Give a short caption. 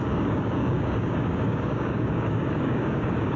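Hot air balloon's propane burner firing in one long blast.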